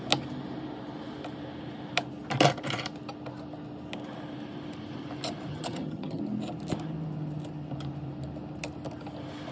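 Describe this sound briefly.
Cracked glass back panel of an iPhone 8 being pried and scraped off with a hobby blade.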